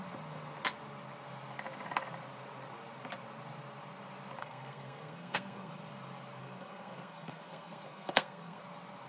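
Sharp clicks and taps of small tools and parts handled on a phone being repaired: about five, spaced a second or more apart, the loudest a quick double click near the end, over a steady low hum.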